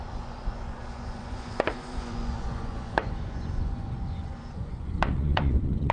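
Distant gunshots from a gun-club range: two single sharp cracks a little over a second apart, then a quick run of four shots about two seconds later. Under them is a steady low rumble that grows louder partway through, and a faint steady hum that stops a little after halfway.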